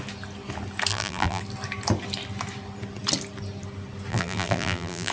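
Wet, squelching plops and sharp clicks as marinated chicken pieces are scraped from a plastic bowl with a spatula and dropped into a wok, a dozen or so irregular knocks.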